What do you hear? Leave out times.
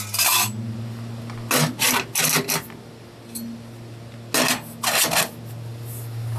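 Stainless steel Winnerwell wood-burning stove being unpacked and assembled: many sharp metallic clanks and clinks as its panels, side racks and chimney pipe sections are handled and fitted.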